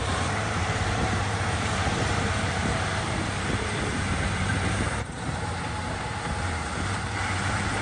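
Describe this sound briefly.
Bulldozer's diesel engine running steadily at work, a continuous low drone.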